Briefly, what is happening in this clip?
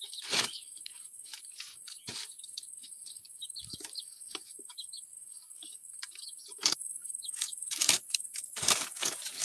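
Dry woven coconut-leaf basket and twine crackling and rustling as they are handled and tied onto a bamboo frame.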